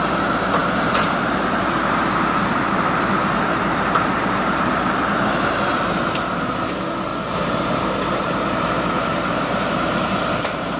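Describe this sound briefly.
JCB backhoe loader's diesel engine running steadily under load while the backhoe arm and bucket work, clearing brush.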